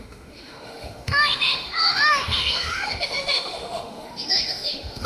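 Several children's high-pitched voices shouting over one another, in bursts from about a second in and again near the end, typical of young karateka calling out encouragement during a bout.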